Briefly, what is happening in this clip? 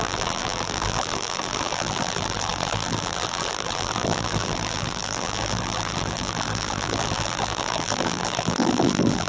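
Wind buffeting the microphone and water rushing along the hulls of a Taipan sailing catamaran under way.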